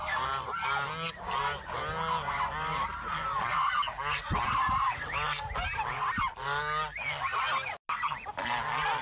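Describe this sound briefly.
A flock of white domestic waterfowl calling continuously at feeding time, many calls overlapping without a break.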